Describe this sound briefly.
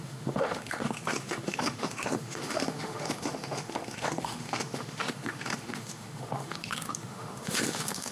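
Close-miked chewing of cheese-sauce-dipped croissant-crust pepperoni pizza: wet mouth smacking and crunching in quick, dense clicks.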